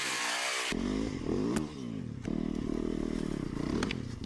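Yamaha single-cylinder dirt bike engine revving, first heard from a distance, then up close after about a second, its pitch rising and falling again and again as the throttle is worked, with a few sharp knocks.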